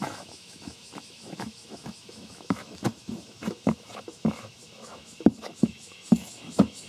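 A spoon digging and scraping through moist beetle-rearing soil in a breeding case, with irregular scrapes and soft knocks of varying strength, about two a second, as clumps are scooped and tipped aside.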